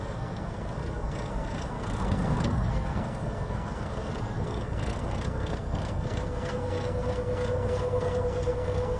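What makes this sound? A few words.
ferry engine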